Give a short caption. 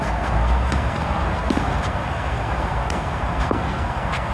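Tennis rally.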